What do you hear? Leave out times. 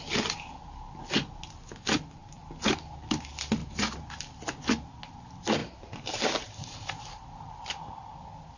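Fingers pressing and poking thick grey clay slime, giving irregular sticky pops and crackles.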